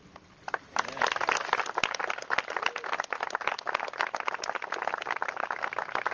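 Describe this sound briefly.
Crowd of onlookers applauding.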